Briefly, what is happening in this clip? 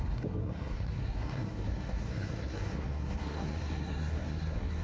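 Honda CBR motorcycle riding at speed, its engine running under a heavy rush of wind on the microphone.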